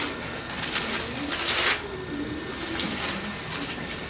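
Thin Bible pages being turned and rustled by hand: a few short papery swishes, the first right at the start and the longest just before the halfway point.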